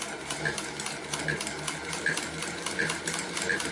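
Singer 201K Mark II sewing machine running at a steady, unhurried pace while it stitches a test seam, its needle mechanism clicking evenly about four or five times a second over the low hum of the motor.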